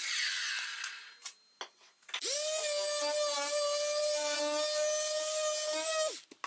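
A Makita sliding miter saw blade spins down after a cut, its whine falling away over about a second. After a short pause with a few clicks, a square-pad palm sander starts up on a hardwood board, runs steadily with a high motor whine for about four seconds, then switches off.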